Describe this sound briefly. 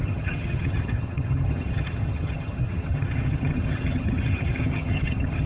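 Wind buffeting the microphone over water lapping and splashing in the shallow margin, with a few knocks and rustles as a carp is handled in a mesh landing net.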